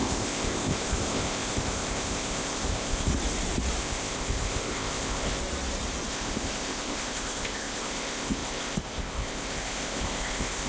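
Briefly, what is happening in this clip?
Steady rush of falling water from small waterfalls spilling off a rock bluff into a creek pool, with a low rumble underneath.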